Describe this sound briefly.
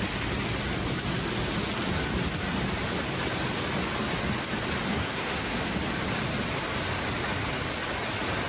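Heavy rain pouring down steadily on a lawn and gravel driveway as a dense, even hiss.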